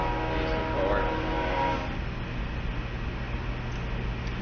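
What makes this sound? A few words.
horn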